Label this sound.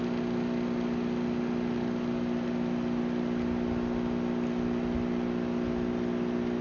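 espresso machine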